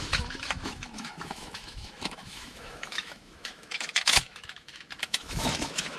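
Shotgun being reloaded: rummaging in a blind bag, shells clinking together and shells clicked into the gun's magazine, with a sharp click about four and a half seconds in.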